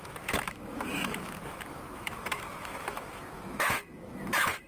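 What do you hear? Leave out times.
ICS M4 airsoft electric gun (AEG) firing full-auto.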